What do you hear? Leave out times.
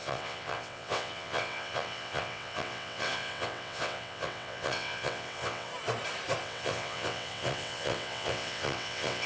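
Knox & Kane steam locomotive No. 58 working a passenger train.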